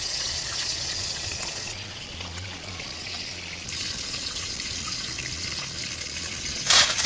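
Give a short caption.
Fish frying in oil in an iron wok over a wood fire: a steady sizzle.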